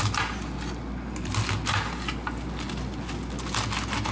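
Knife slicing leaf lettuce on a glass cutting board: irregular sharp taps of the blade on the glass with crisp crunching of the leaves, a handful of strokes.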